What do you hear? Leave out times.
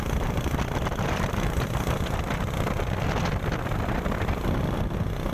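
Steady wind rushing over the microphone of a moving motorcycle, mixed with engine and road noise.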